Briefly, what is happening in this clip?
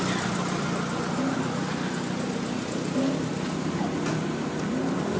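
Car engine running steadily.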